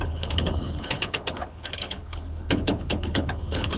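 Ratchet chain binder being cranked to tighten a load chain, its pawl clicking in quick runs stroke after stroke, over a steady low hum.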